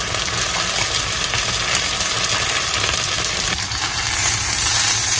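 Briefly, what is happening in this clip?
Tofu-and-mushroom burger patties frying in oil in a nonstick pan: a steady sizzle with many small pops.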